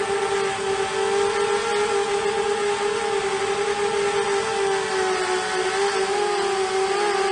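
ZMR250 quadcopter's brushless motors (Dragonfly 2300kv) spinning 5x3 Gemfan props, a loud, steady buzzing whine heard close up from the onboard camera. Its pitch wavers slightly with throttle and rises a little near the end.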